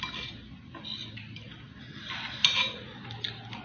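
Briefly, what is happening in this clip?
Metal spoon and fork scraping and clinking against a glass plate, in short scattered strokes as the last food is gathered up.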